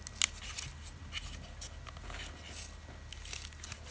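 Handling noise close to a phone's microphone: two sharp clicks in the first half second, then a scatter of light ticks and rustles over a low steady hum.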